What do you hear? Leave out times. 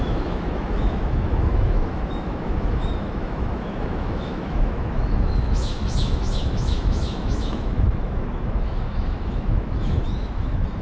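A small bird calling.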